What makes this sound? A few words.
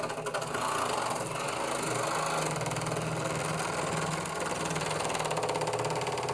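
power tool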